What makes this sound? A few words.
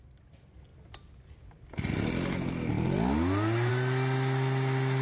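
mist blower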